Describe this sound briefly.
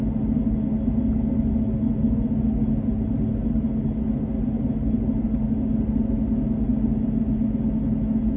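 A steady machine hum, an unchanging low drone with several held tones, with a few faint clicks over it.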